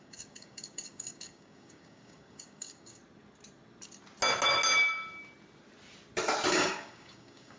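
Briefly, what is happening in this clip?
A spatula scraping and tapping against a mixing bowl as sauce is scraped into it: faint small scrapes and ticks.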